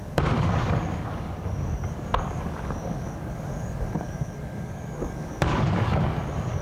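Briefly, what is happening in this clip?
Aerial fireworks shells bursting.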